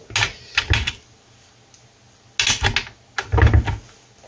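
Airsoft M4 upper and lower receivers being handled and fitted back together: short clusters of hard clicks and clacks, about five bursts with pauses between.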